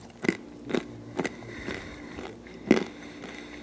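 A person chewing a mouthful of mixed nuts close to the microphone: a run of crisp crunches about every half second, the loudest near three seconds in.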